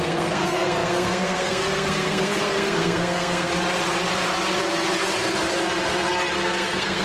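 Engine running steadily: a continuous drone at a near-constant pitch.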